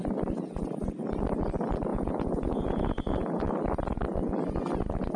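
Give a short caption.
Wind buffeting an outdoor camera microphone, a loud rough rumble, over a murmur of distant spectator voices.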